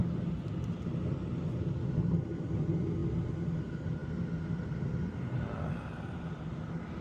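Gas burners of an HVAC unit's heat section firing with the draft inducer running: a steady low rumble that eases a little about five and a half seconds in.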